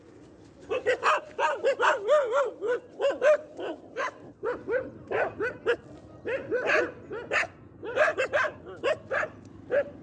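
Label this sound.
dog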